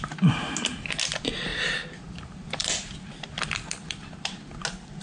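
Irregular light clicks and short scrapes of a hand tool moving against the aluminium intake manifold, the sharpest click nearly three seconds in.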